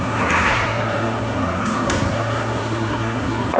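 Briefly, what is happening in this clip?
Wooden knocks as a yellow cedar bulwark piece is fitted onto the boat's rail.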